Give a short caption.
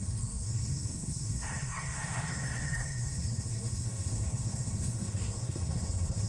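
Steady high-pitched drone of insects.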